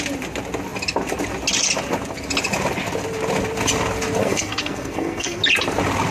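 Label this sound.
budgerigar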